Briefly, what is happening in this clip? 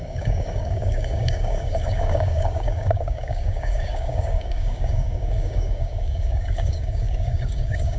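Underwater bubbling and gurgling while the cutting torch is idle.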